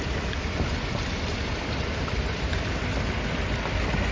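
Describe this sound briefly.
Steady hiss of rain, with the low engine sound of a Mahindra Bolero pickup underneath, growing slowly louder as the pickup crawls closer at low speed.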